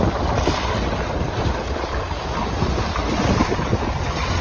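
Wind buffeting the microphone aboard an open sportfishing boat at sea, over the wash of waves and water. A steady rushing noise with a low rumble.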